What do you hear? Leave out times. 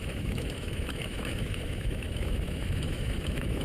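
Wind buffeting the microphone of a helmet-mounted camera, over the crunch and clatter of a downhill mountain bike's tyres and frame on a rocky dirt trail.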